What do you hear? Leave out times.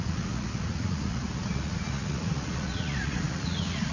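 Steady low rumble and hiss of outdoor background noise.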